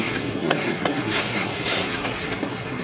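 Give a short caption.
Chalk scratching across a chalkboard as words are written by hand, with a few sharp taps where the chalk strikes the board.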